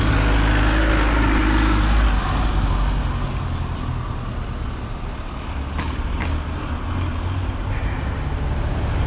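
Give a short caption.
Road traffic passing close by.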